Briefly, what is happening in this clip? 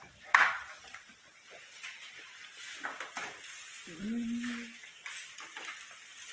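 Beef and fresh sausages sizzling on a grill over a wood fire, a steady hiss.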